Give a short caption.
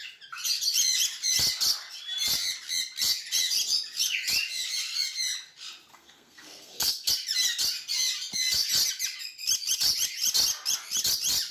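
Dusky lory calling in a rapid string of shrill chattering squawks.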